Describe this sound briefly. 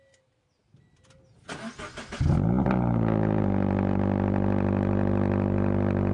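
Toyota 86's 2.0-litre flat-four, on its stock exhaust manifold and a Tomei Type-80 catback, cold-started at the tailpipe.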